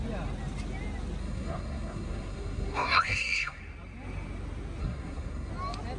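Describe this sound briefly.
Steady low rumble of airport traffic and background with faint, scattered voices.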